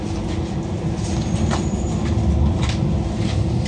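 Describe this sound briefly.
Docklands Light Railway train running along the track, heard from inside the carriage: a steady rumble with a constant hum, broken by several sharp clicks from the wheels over the track.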